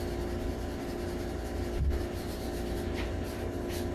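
Graphite pencil strokes scratching faintly on drawing paper as fur is shaded in, with a single dull low thump about two seconds in and a steady low hum underneath.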